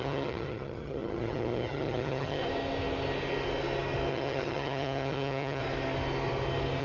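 An engine running with a steady droning hum. It dips briefly about a second in, then its pitch rises.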